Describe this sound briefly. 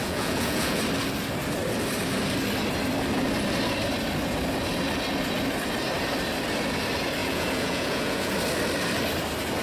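Freight train cars rolling past close by at a steady speed: a continuous rumble of steel wheels clicking over the rails.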